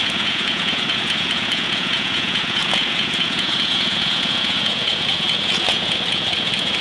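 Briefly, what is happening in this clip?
Stover CT-2 single-cylinder hit-and-miss engine running.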